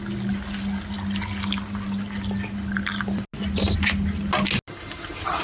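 Hot water poured from a kettle into a cup of instant noodles, a faint trickle over a steady low hum. Near the end come a few sharp knocks of the cup being handled.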